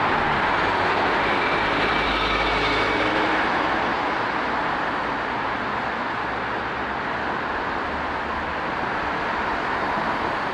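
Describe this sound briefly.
Road traffic on a multi-lane city street: a steady noise of cars passing.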